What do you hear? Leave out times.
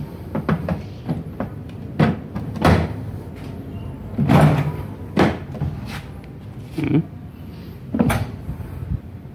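Sections of a stacking trolley toolbox being lifted, set on top of one another and fitted back together: scattered hard plastic knocks and clacks.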